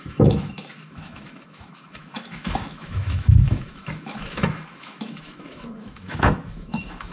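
Gelatin capsules being picked out of a plastic capsule-filler tray and dropped into a glass mason jar: light, scattered clicks and taps, with two louder knocks, one about a third of the way in and one near the end.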